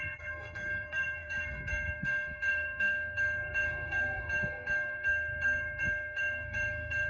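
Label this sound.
crossing bell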